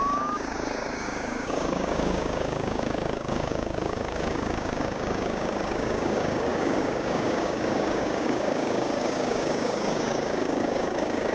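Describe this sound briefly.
Ambulance helicopter running on the ground, its engine and rotor making a steady loud noise.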